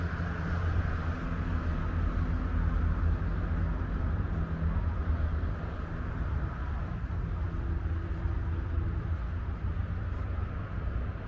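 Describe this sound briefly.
Steady low rumble of distant road traffic, with engine tones rising and fading as vehicles pass.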